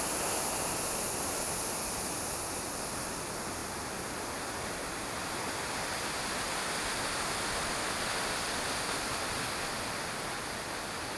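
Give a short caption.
Edessa waterfall.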